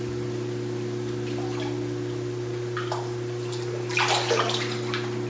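Pool water sloshing and splashing as a dog in a life jacket paddles while being held, with the loudest splashes a little after the middle, over a steady low hum.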